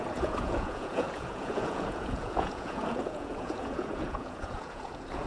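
Sea water washing and sloshing around concrete tetrapods at the foot of a breakwater, as a steady rushing wash with a few small splashes. Under it is a low, uneven rumble of wind on the microphone.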